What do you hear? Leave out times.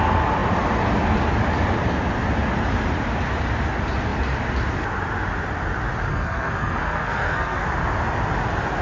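Jet airliner climbing out after takeoff.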